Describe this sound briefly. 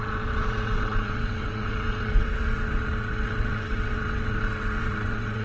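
Outboard motor on a small open boat running at a steady cruising speed, with water rushing and splashing along the hull.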